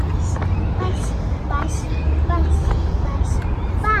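A steady low rumble, with short faint voices in the background.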